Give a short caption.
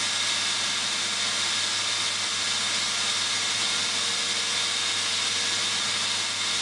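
Tool-post grinder running at a steady whine, its wheel grinding the inside of a tapered steel bore with a continuous hiss while the Boxford lathe turns the work. This is internal grinding of an ER32 collet holder's taper bore to 8 degrees.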